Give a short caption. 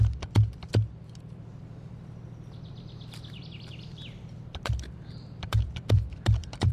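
Wooden stakes knocked into the ground with the back of a curved machete.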